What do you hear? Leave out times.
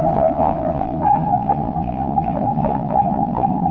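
Ambient soundtrack over the closing credits.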